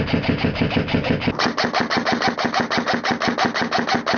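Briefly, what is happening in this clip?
Airsoft electric rifle firing on full auto as a rapid, even clatter of shots.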